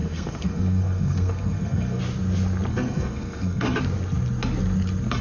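Coconut-milk vegetable curry simmering in a pan with soft bubbling and popping over a low rumble. From about three and a half seconds in, a wooden spatula stirs it, with a few clicks against the pan.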